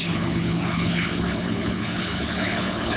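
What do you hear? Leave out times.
A steady low engine drone in the background.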